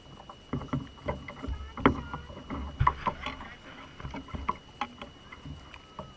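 Irregular knocks, taps and low thuds around an aluminum fishing boat, with a faint steady high whine underneath.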